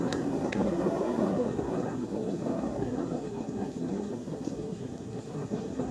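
Steady wind noise on the microphone over open-air ambience, with a few faint short high clicks in the first second.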